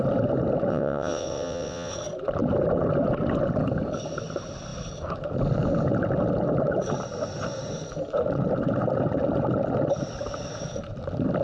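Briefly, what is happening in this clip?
A scuba diver breathing through a regulator underwater: a short hissing inhale through the regulator.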